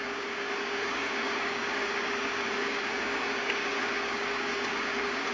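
Steady background hiss with a faint, steady hum tone running under it.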